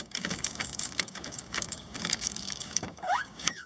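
Small metal pieces jingling and clicking in quick, irregular bursts, with a short rising squeak near the end.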